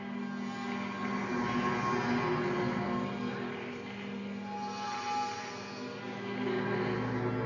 Prag, Tschechische Republik, Sokolska - musique concréte
what was to hear in the yard of sokolska28 at this very evening
Nové Město, Praha-Praha, Czech Republic, 30 April